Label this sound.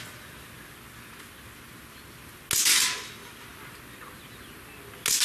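air rifle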